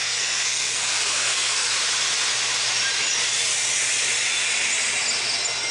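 Steady hiss from a JR Kyushu 811-series electric train at the platform as it gets under way, swelling about a second in. Insects chirp faintly near the end.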